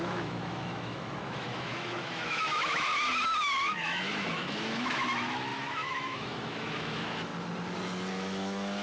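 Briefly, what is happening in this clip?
Car engines revving hard, the pitch rising and falling with throttle and gear changes.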